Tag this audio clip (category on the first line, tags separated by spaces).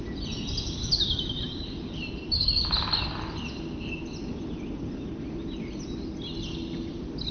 Soundscapes > Nature
alice-holt-forest weather-data soundscape modified-soundscape phenological-recording raspberry-pi sound-installation natural-soundscape nature data-to-sound field-recording Dendrophone artistic-intervention